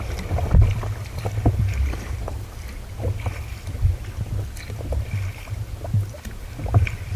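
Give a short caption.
Sea kayak being paddled through choppy water: paddle blades dipping and splashing in an irregular rhythm and water lapping against the hull, with several sharper splashes standing out. Wind rumbles low and steady on the microphone throughout.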